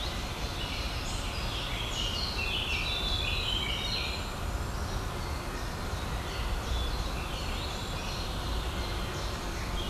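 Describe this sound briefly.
Songbirds singing and calling over a steady low background rumble, in bursts of quick chirps and trills.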